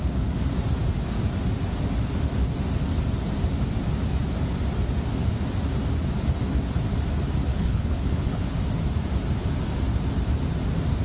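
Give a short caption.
Steady, very loud noise of a data centre: many server cooling fans and the room's air handling running constantly, an even whooshing without breaks or changes.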